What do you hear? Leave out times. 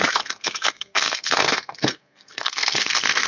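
Foil trading-card pack wrappers being torn open and crinkled by hand.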